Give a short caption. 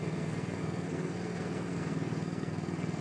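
1931 BSA three-wheeler's V-twin engine running steadily as the car drives along.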